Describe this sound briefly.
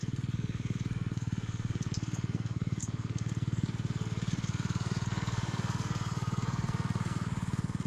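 Homemade garden tractor's engine, fitted with a homemade muffler, running steadily as the tractor pushes snow with its front plow blade.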